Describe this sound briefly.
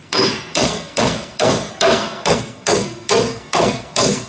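Hammer driving nails into redwood deck planks.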